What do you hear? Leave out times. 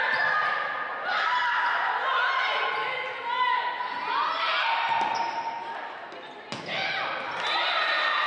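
Athletic shoes squeaking on a hardwood gym floor as players move through a volleyball rally, many short chirping squeaks overlapping, with a few sharp slaps of the ball being hit, in a large gymnasium.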